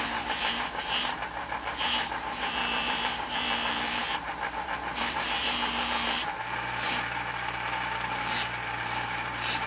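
Bench buffer running with a cloth buffing wheel, a straight-razor scale with a brass wedge pressed against it in repeated passes: each pass is a rushing hiss over the steady motor hum. About two-thirds through the hum changes, and after that the wheel is touched only briefly a few times.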